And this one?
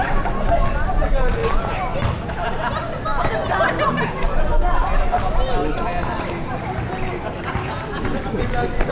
Soundscapes > Urban
250731 175435 PH Lively afternoon in Filipino suburb
Lively afternoon in a Filipino suburbs. I made this recording during a pleasant afternoon, from the terrace of a house located at Santa Monica Heights, which is a costal residential area near Calapan city (oriental Mindoro, Philippines). One can hear kids and teen-agers playing ball on the playground of the subdivision. In the background, some cicadas, birds chirping, and on the right side of the scene, people chanting for the Holy Mass held in the nearby seminary. On the left, one can also hear an entertainer talking in a microphone to comment a basket-ball contest taking place further. From time to time, few vehicles (mostly motorcycles) pass by. At #5:05, the bell from the nearby church starts ringing. And at #8:10, one can hear the fog horn of a ship leaving the harbour of the city. Recorded in July 2025 with a Zoom H6essential (built-in XY microphones). Fade in/out applied in Audacity.